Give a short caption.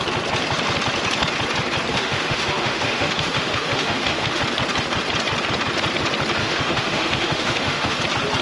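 An engine running steadily at idle, with a fast, even beat of firing pulses.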